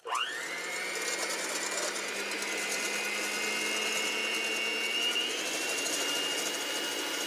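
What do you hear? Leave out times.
Black & Decker electric hand mixer with a whisk attachment whipping egg whites in a stainless steel bowl.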